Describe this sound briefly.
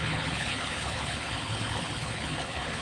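A puri deep-frying in hot oil in a kadhai: a steady sizzle of bubbling oil as it is pressed down with a perforated slotted spoon.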